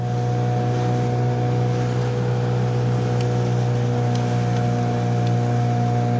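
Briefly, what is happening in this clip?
A small boat's motor running at a steady speed under way.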